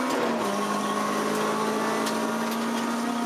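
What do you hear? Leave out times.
Sprint-racing car's engine heard from inside the cabin, accelerating hard.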